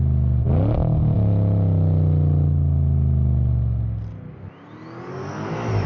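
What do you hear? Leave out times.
Tuned Audi S6's twin-turbo V8 with a Milltek full exhaust, heard at the tailpipes while driving: a steady deep exhaust note whose revs swell and fall a few times.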